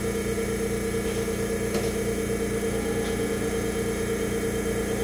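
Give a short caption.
Steady hum of a standing New Tram 200 series automated guideway train's onboard equipment.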